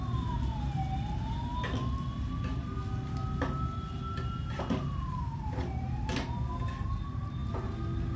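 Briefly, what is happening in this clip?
A siren wailing.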